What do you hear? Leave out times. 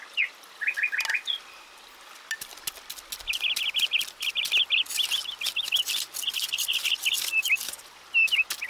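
A knife scraping the scales off a carp on a wooden chopping board, in runs of quick, scratchy strokes.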